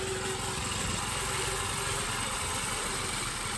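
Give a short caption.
Go-kart's small gas engine running steadily as the kart drives along.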